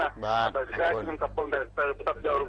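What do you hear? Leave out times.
Continuous speech of a Khmer news report, sounding thin and narrow, like a voice over a telephone line.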